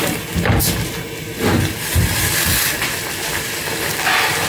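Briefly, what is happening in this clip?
Thick tomato sauce simmering in a stainless steel saucepan over a gas burner, a steady bubbling hiss.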